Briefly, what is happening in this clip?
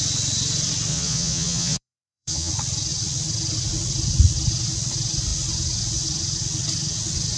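Steady high-pitched insect drone of the forest over a low rumble.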